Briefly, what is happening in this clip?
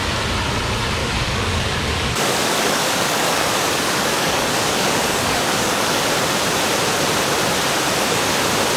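Steady rush of river water pouring over a low wooden weir, a full waterfall hiss with no breaks.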